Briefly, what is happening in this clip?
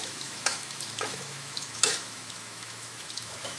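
Fish balls and diced Chinese sausage sizzling in the sausage's rendered fat in a metal wok, while a metal spatula stirs them, clinking and scraping against the pan.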